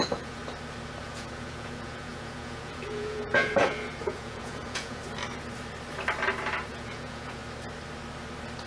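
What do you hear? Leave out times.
Steel clanks and knocks as a four-post car lift's steel post is let down on a hydraulic scissor-lift cart and comes to rest on a concrete floor.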